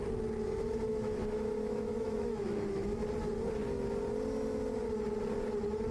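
Beecrazy Daredevil FPV racing quadcopter's electric motors and propellers whining in flight. Several close pitches waver up and down together as the throttle changes, over a low rush of wind.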